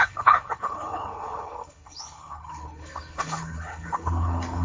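Chickens clucking and calling, with a short high chirp about two seconds in; a low steady hum swells near the end.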